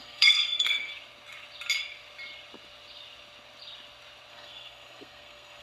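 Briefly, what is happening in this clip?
Steel horseshoes clanking against each other and the stake.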